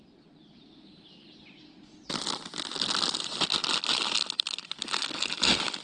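Plastic bag and a foil groundbait packet crinkling and rustling as hands open and rummage in them, starting suddenly about two seconds in, with a thump near the end. Before that, only faint outdoor background.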